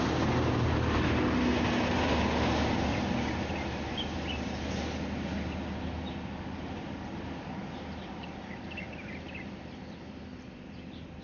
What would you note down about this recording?
Birds, In a small park, Traffic Sound, The weather is very hot, Zoom H2n MS+XY